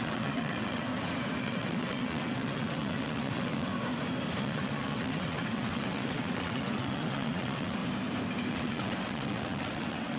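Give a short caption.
Intermodal freight train cars rolling past, steel wheels running on the rails in a loud, steady din with the rattle of double-stack well cars and trailer-carrying flatcars.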